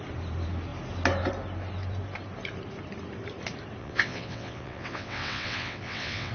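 Hands rubbing and smoothing a thin sheet of petir bread dough on a round wooden board, a soft rustling swish most noticeable near the end. A couple of sharp taps stand out, one early and one about halfway through.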